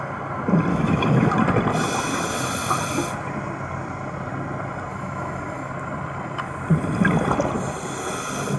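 Scuba regulator breathing underwater: two breaths, each a bubbling rush followed by a hiss.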